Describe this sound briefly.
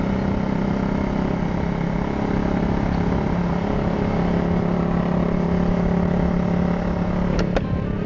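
Motorcycle engine running while riding.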